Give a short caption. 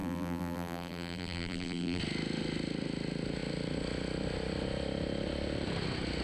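Royal Enfield Classic 500 single-cylinder engine, fitted with a 535cc big-bore kit and aftermarket exhaust, running at low speed on the move.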